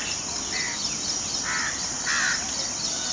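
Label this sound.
bird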